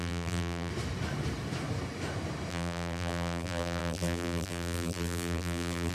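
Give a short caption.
Freight train of rail tank wagons rolling past, wheels clicking over rail joints in quick clusters over a steady rumble.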